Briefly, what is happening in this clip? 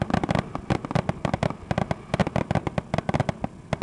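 Aerial fireworks grand finale.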